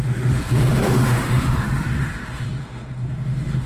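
Toro zero-turn riding mower's engine running steadily as it cuts grass, louder about a second in and again near the end.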